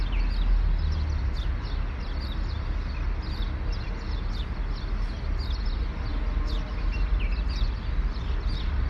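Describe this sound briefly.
Many small birds chirping in a dawn chorus, with short quick chirps crowding over one another.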